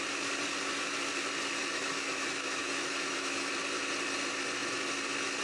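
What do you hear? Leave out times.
Kenwood kMix food processor's motor running steadily while flaxseed oil is drizzled into mayonnaise to blend it into a dressing.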